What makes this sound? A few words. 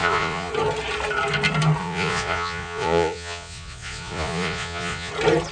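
stirring water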